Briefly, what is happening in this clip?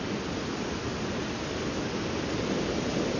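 Ocean surf.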